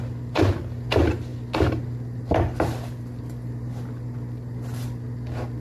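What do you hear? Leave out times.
Kitchen knife chopping leafy greens on a wooden cutting board.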